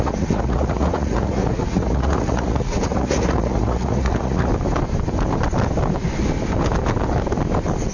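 Wind buffeting the microphone from outside a moving LHB passenger coach, over the steady rumble of the train running across a bridge, with many short clicks and clatters from the wheels and track.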